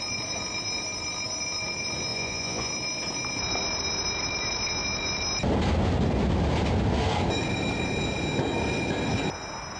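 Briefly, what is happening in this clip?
Train approaching with a high, steady multi-tone wheel squeal that grows louder.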